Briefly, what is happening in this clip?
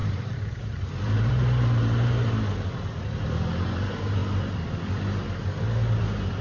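Nissan Patrol's TD42 straight-six diesel engine revving up and down in repeated bursts as the four-wheel drive crawls over rock ledges.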